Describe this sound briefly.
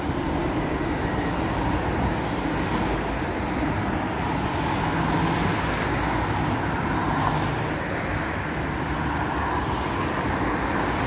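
Steady outdoor noise of road traffic, with a few brief knocks or clicks.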